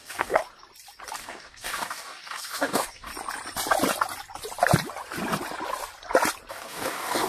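Water splashing and sloshing in irregular splashes as someone wades along a shallow, rocky stream.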